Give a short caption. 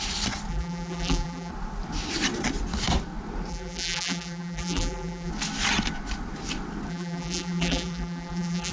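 1991 Pacific football cards being flipped through by hand, one at a time.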